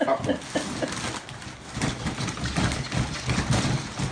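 Large cardboard box being handled and pulled open, with rustling, scraping and dull knocks against the cardboard.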